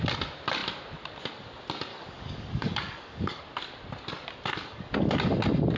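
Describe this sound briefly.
Paintball markers firing: many sharp pops at irregular intervals, some close together in quick runs.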